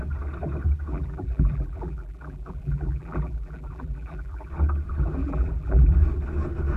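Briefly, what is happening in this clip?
Thistle sailing dinghy under way: a low rumble of wind and water noise that swells and fades in gusts, with scattered small knocks from the hull and rigging.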